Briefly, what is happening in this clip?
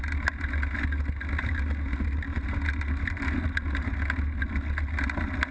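Wind buffeting a bike-mounted camera's microphone as a low, steady rumble, mixed with the rattle and crunch of a mountain bike rolling fast over a leaf-covered dirt trail.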